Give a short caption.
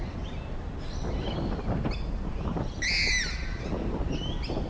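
Birds calling: a scatter of short chirps.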